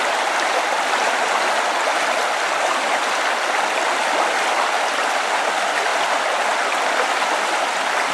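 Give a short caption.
Stream water rushing steadily, an even unbroken wash of flowing water.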